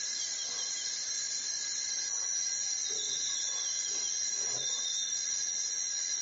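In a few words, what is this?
insects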